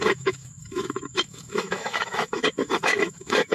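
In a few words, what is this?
broom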